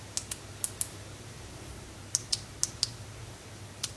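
Light, sharp clicks in three quick runs of about five each, like fingers tapping or clicking, over faint room noise.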